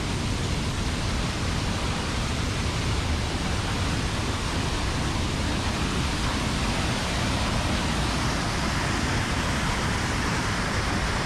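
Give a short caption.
Fergusson Falls, a waterfall in heavy flow, rushing loudly and steadily as falling water pounds onto rocks.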